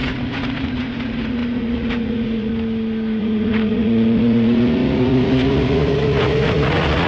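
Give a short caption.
Motorcycle engine running under a rider on the move.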